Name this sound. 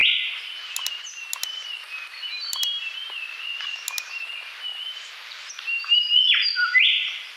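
bird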